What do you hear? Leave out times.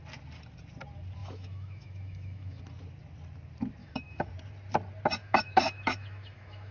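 Cleaver chopping pineapple and garlic on a round wooden chopping block.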